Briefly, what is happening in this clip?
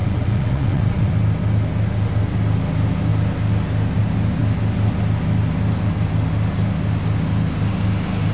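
BMW 325 straight-six engine in an M3 DTM replica, running steadily with a lumpy, pulsing note.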